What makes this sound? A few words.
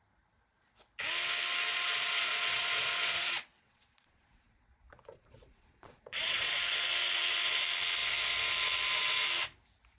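drill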